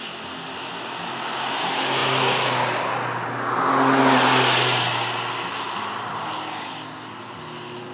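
Ford Puma ST driving past on a wet track: engine note under the hiss of tyres throwing spray off the wet tarmac. It swells to a peak about two seconds in, dips briefly, then swells louder about four seconds in before fading.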